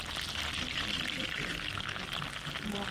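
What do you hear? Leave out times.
Pieces of raw eel sizzling in hot oil (ajillo) in a small cast-iron skillet: a steady, dense crackle of fine pops.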